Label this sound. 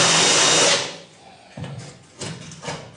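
cordless drill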